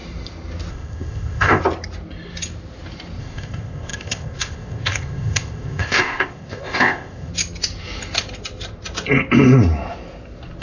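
Light metal clicks and clinks of a bolt, a cut steel spacer and a socket extension being handled and fitted at an engine's alternator bracket, irregular, with a couple of sharper clinks in the middle. A short vocal sound comes about nine seconds in.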